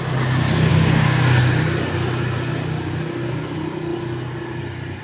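A motor vehicle passing by, its engine growing louder to a peak about a second in and then slowly fading away.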